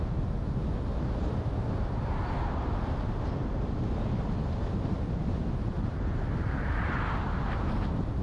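Steady low rumble of wind on the microphone and road noise from a car driving along a street, with two brief swells of hiss, about two and a half seconds in and about seven and a half seconds in.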